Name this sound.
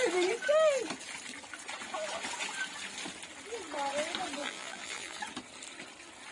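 hand pump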